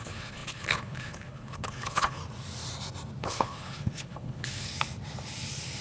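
Pages of a picture book turned by hand: paper rustling and hands sliding over the pages, with a few light clicks and taps.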